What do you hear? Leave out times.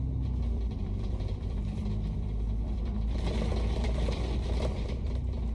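Double-decker bus running along a city road, heard from the upper deck.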